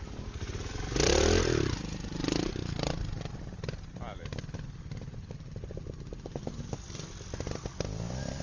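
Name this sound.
motorcycle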